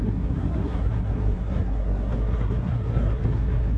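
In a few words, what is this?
car engine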